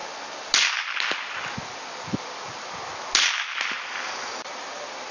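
Two shots from a Norinco NS522 bolt-action .22 rifle firing Aguila 60-grain subsonic rounds, heard from down by the target. They come about two and a half seconds apart, each a sharp crack followed by a few fainter knocks, over a faint steady hum of farm machinery working nearby.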